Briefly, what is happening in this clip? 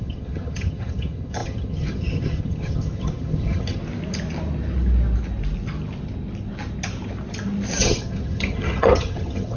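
People eating by hand.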